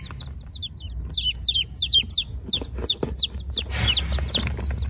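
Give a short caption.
Young chickens peeping in a group.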